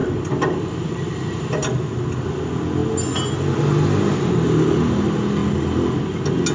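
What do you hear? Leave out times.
Scattered metal clinks and knocks of hand tools and parts as an exhaust manifold is fitted to an engine's bare cylinder head. A steady low rumble runs underneath.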